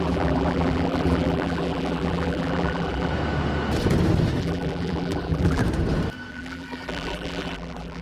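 Steady drone of a jet airliner's cabin in flight, engine and airflow noise, which cuts off about six seconds in to a quieter background.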